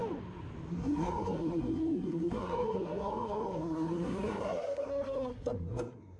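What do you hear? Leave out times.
Brushless motors and propellers of a six-inch FPV quad, heard from its onboard GoPro, whining with a pitch that rises and falls constantly with the throttle. The sound drops away in several short dips where the throttle is chopped for dives.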